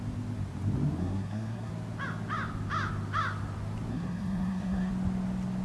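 Distant boat engine droning steadily as the boat works through the bay ice, its note shifting slightly about four seconds in. Midway through, a bird gives four quick calls in a row.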